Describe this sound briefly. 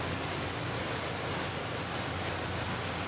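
Steady rush of wind and water from a passenger boat moving through choppy water, with a low, steady engine hum underneath.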